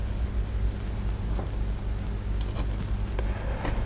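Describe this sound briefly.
Small scattered clicks and taps of a thin metal tool and fingers working the CPU fan cable and connector inside an open laptop, over a steady low hum.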